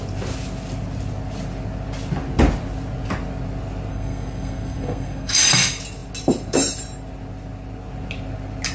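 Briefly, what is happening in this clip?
Scattered sharp knocks and clicks of eggs being cracked into a plate and handled on the table.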